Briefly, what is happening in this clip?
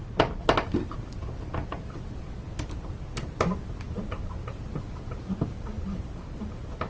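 Small screwdriver driving the bottom-cover screws into an Intel NUC mini PC's case: a run of small, irregular clicks and ticks, with a few sharper clicks now and then.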